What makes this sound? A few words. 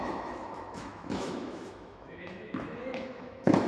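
tennis ball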